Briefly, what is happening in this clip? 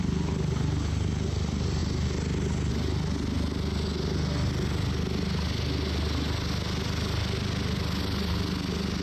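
AgustaWestland AW139 helicopter running on the ground: its twin Pratt & Whitney PT6C-67C turboshaft engines whine and the main rotor gives a steady low hum.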